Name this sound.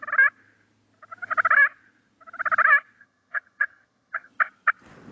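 turkey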